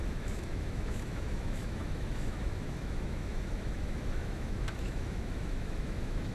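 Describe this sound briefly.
Steady low rumble with a few faint, scattered clicks from hand tools, a socket wrench and locking pliers, working the steering-shaft nut.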